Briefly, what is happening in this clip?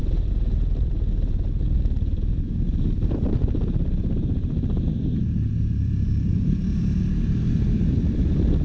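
KTM 1290 Super Duke R's V-twin engine running under way at road speed, heard from the rider's seat.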